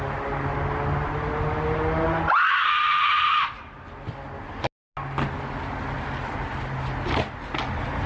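A loud scream lasting about a second, sweeping up in pitch at its start, comes about two seconds in over a steady low hum. The sound cuts out completely for a moment around four and a half seconds in.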